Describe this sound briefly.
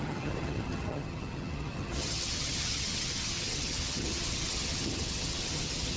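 Seoul Subway Line 8 (Byeollae Line) train arriving at an underground platform behind screen doors.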